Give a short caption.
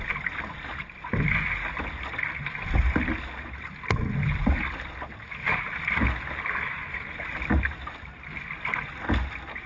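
C1 sprint canoe paddled at racing pace.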